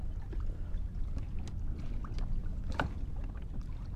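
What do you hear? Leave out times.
Small waves lapping and slapping against a kayak hull, scattered little splashes and ticks throughout, over a steady low wind rumble on the microphone.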